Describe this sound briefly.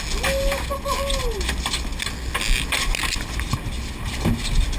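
Irregular sharp knocks and slaps on the boat deck as a landed wahoo thrashes and is handled, over a low steady rumble.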